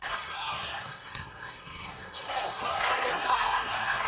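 Basketball game sounds echoing in a school gymnasium: a ball dribbled on the hardwood court, sneakers squeaking in short chirps that grow busier about halfway through, and players and spectators calling out.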